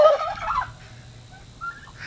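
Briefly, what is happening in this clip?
Turkeys gobbling, answering a man's imitation gobbling calls.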